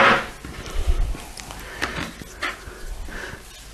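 A single sharp knock, as a steel cake ring is set down on a wooden pastry board, followed by faint scattered taps and rustling as shortcrust pastry trimmings are gathered off the board.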